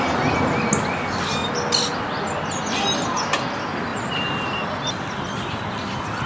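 Wild birds chirping and calling in short, scattered notes over a steady outdoor background noise.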